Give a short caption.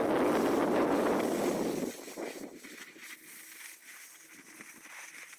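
Wind rushing over a phone's microphone and skis hissing and scraping over packed snow while skiing downhill. It comes in several loud surges with quieter stretches between.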